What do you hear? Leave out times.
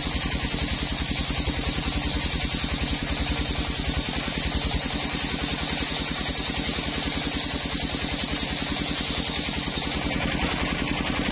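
Large engine-driven circular saw ripping coconut-wood boards.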